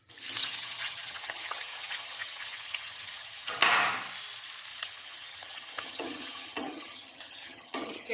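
Sliced onions and green chillies hitting hot oil in an aluminium kadai and sizzling, the hiss starting suddenly about half a second in. There is a brief louder burst about three and a half seconds in, and near the end a spatula stirs them against the pan.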